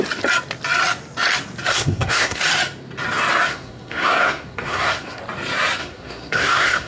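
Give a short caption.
Handling noise on a phone's microphone.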